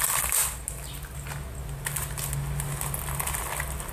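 Plastic snack packet crinkling and puffed snacks dropping and rattling into a glass bowl as the packet is emptied. The crackling is busiest in the first second, then thins to faint scattered clicks.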